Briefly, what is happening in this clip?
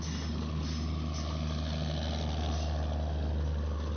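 Two diesel locomotives hauling an express passenger train, their steady low engine drone growing louder as the train approaches.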